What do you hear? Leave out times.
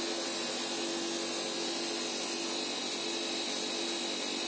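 Steel tube mill running with a steady machine hum. Its cut-off saw cuts the tube with a loud high-pitched hiss.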